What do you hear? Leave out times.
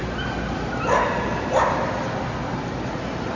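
A dog barking.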